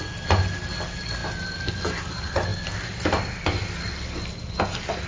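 A wooden spatula stirs chicken pepper fry in a nonstick pan, with short scraping strokes about every half second over a low sizzle of masala and curry leaves in oil.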